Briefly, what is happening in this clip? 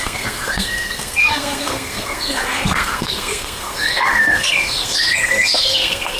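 Small birds chirping and singing on and off.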